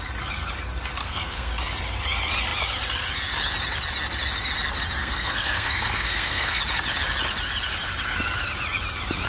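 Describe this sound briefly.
The 180-size brushed electric motor and gearbox of a WPL C24-1 1/16-scale RC crawler whine at a high pitch, the pitch rising and falling with the throttle as it drives.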